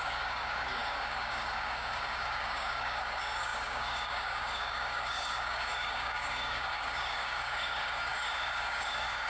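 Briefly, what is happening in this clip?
Model diesel locomotives' sound decoders playing diesel engine running sounds through small onboard speakers, with the models' wheels rolling on the track.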